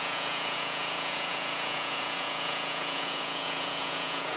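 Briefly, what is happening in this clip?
Briggs & Stratton pressure-washer engine pull-started and running steadily, with knocking from the engine rocking on its loose mounting bolts on the cart.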